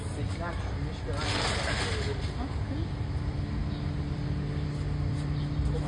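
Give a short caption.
Outdoor garden ambience with faint, indistinct voices and a steady low hum.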